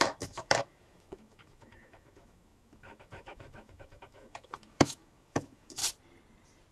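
A plastic eraser scrubbed over drawing paper in a quick run of short, scratchy strokes around the middle. Scattered sharp taps and clicks from handling the drawing tools come before and after, the loudest just after four and a half seconds in.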